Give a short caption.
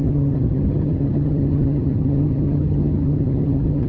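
Steady jet-airliner cabin noise on landing.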